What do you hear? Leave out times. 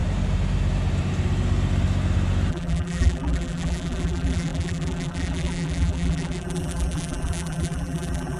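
Hitachi EX3600 mining excavator's diesel engine running steadily with a deep hum.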